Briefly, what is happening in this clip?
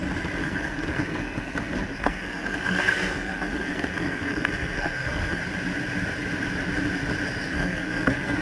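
Electric suburban train running at speed: a steady rumble of wheels on the rails with a steady hum and a higher whine. A few brief clacks stand out.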